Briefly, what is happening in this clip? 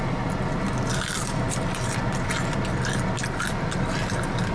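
Close-miked biting and chewing of a fried chicken sandwich, with many short crisp crackles and clicks, over a steady low hum inside a car.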